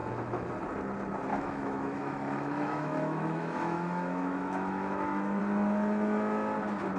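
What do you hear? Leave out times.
Folkrace car's engine heard from inside the stripped cabin under hard acceleration.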